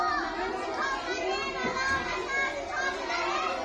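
Many children's voices at once: a classroom of schoolchildren talking or reciting over one another, with no single voice standing out.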